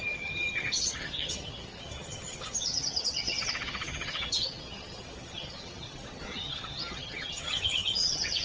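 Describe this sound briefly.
Morning birdsong.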